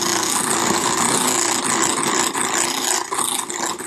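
KitchenAid electric hand mixer running steadily, its beaters whirring through thick almond-flour batter as softened butter is blended in.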